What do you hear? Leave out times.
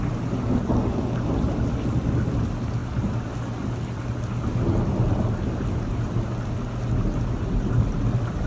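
Steady rain falling through a thunderstorm.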